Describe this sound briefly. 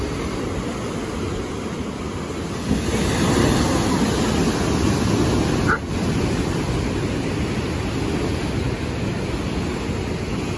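Rough sea surf at high tide, surging and breaking against rock stacks and cliffs in a steady, continuous wash.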